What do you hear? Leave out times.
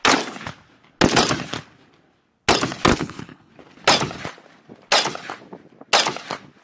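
Rifle shots from AR-pattern carbines in close-range shooting drills.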